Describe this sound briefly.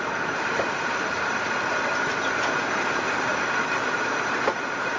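Top Tier TT-L20 low-level palletizer running, its roller conveyors and drive motors giving a steady mechanical hum with a steady high tone.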